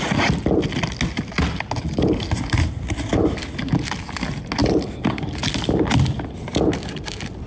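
Large cardboard carton being opened by hand: a string of irregular scrapes, rips and knocks as its top is worked loose and the flaps are pulled back.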